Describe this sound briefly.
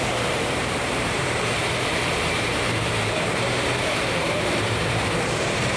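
Concept2 rowing machine's air flywheel whirring steadily as the rower pulls hard.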